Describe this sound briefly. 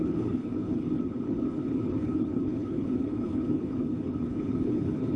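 Hand hammer striking hot steel on an anvil.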